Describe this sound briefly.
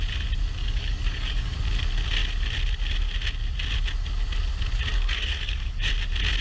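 Motorcycle cruising at steady road speed: a constant rumble of wind buffeting the microphone, with engine and road noise underneath and a steady hiss on top.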